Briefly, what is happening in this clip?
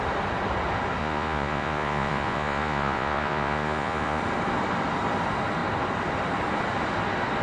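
An Airbus A319's two jet engines at takeoff power as the airliner climbs away: a steady, even noise that holds its level without fading.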